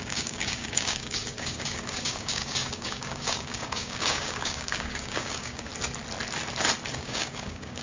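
Clear plastic packaging bag crinkling and crackling without a break as hands handle it and pull it open.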